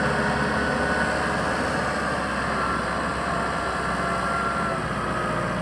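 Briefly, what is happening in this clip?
Kubota M6040 SU tractor's four-cylinder diesel engine running steadily as the tractor cultivates a flooded, muddy rice paddy. Its pitch steps up or down a few times.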